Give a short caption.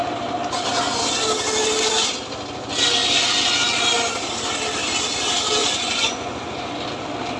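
Homemade circular saw bench ripping very hard, dry acacia boards.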